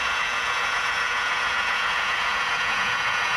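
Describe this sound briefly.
Model diesel locomotive's Soundtraxx Tsunami sound decoder playing a diesel engine running through the loco's small onboard speaker as it moves slowly.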